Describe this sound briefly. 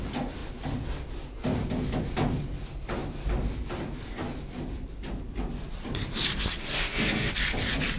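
Sandpaper on a hand block scraping back and forth across a steel plate in rapid strokes, roughing up the surface before painting.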